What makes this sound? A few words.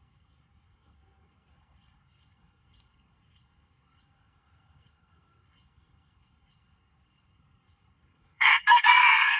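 rooster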